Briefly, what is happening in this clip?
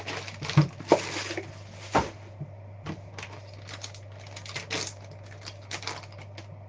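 A sealed trading-card hobby box being opened by hand.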